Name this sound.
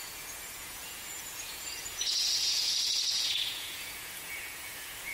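ambience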